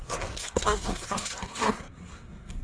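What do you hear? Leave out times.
A Labrador retriever panting hard and fast while running, its paws crunching on packed snow.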